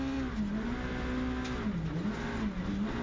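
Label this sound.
rally car engine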